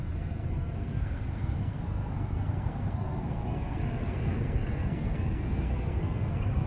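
Outdoor street ambience: a steady low rumble of road traffic, with wind on the microphone.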